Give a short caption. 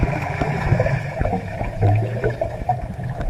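Underwater sound through a camera housing.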